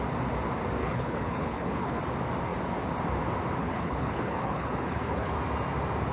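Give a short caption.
Steady rumble of idling diesel bus engines in a covered bus-station bay.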